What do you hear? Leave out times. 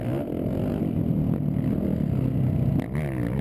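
Dirt bike engine running hard, heard close from the bike itself. Its pitch rises and falls over and over as the rider accelerates and backs off.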